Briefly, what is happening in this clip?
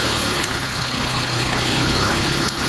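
Polaris Sportsman 500 ATV's single-cylinder four-stroke engine running while the quad is ridden, heard from on board.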